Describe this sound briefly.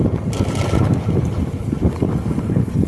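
Wind buffeting the microphone and tyre rumble on asphalt from a Lectric e-bike being ridden steadily, with scattered light clicks and rattles.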